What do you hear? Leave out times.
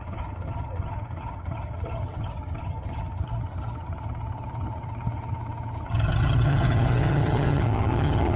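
Massey Ferguson 245 tractor's three-cylinder diesel engine pulling a heavily loaded sugarcane trolley. It starts as an even, slow chugging.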